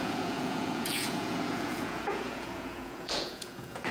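Refrigerator freezer door shut with a single sharp thump about three seconds in, after a steady rushing noise while the freezer stands open.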